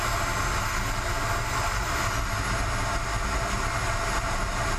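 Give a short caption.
Small gas turbine engine of a radio-controlled Aermacchi MB-339 model jet running on the ground, heard from inside the model's fuselage: a steady loud rush with a high whine whose pitch steps up and down slightly a few times.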